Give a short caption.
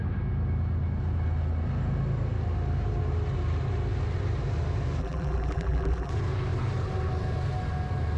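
BNSF double-stack intermodal freight train rolling through a grade crossing.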